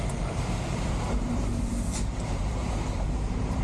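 Truck engine running at low speed, heard from inside the cab as a steady low drone, with a couple of brief rattles as the truck rolls over a rough street.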